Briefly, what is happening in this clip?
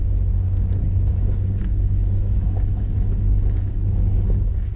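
Jeep Wrangler driving along a dirt track: a steady low engine drone and tyre rumble, with scattered small knocks from the gravel surface, heard from a camera on the hood.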